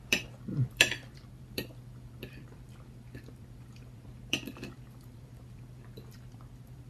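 Knife and fork clinking against a china plate while eating: a few sharp clicks, bunched in the first two seconds with the loudest about a second in, and another around four and a half seconds. A faint low hum runs underneath.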